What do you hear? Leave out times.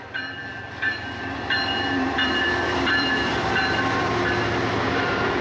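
Diesel locomotive air horn sounding a chord of several notes in four blasts.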